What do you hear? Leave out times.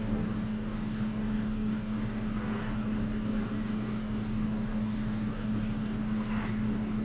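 A steady, even machine hum with one strong low tone.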